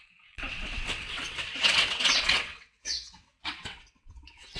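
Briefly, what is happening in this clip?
Ferrets at play.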